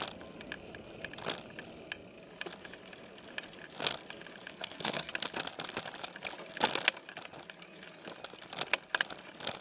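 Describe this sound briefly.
Specialized Stumpjumper mountain bike riding dirt singletrack, heard through its frame: tyres rolling on the trail with frequent knocks and rattles as the bike goes over bumps.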